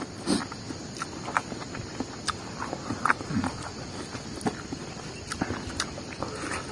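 A person chewing food, with faint, irregular mouth clicks and lip smacks, over a steady high hiss.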